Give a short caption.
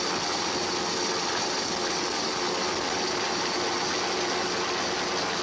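A steady rushing noise with faint steady tones, unchanging throughout.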